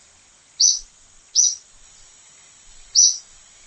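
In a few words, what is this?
bird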